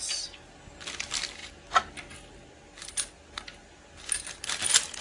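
Small plastic bobbins and metal sewing-machine accessories clicking and clinking as they are picked up and handled on a wooden table, with one sharper, ringing clink about two seconds in. A plastic parts bag rustles lightly.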